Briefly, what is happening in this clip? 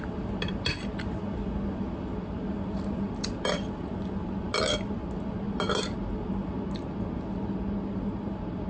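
Metal fork clinking and scraping against a plate of noodles: about ten separate sharp clicks scattered through the stretch.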